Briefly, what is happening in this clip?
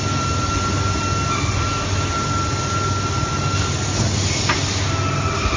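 Hydraulic rubber injection molding press running with a steady low hum and a thin whine.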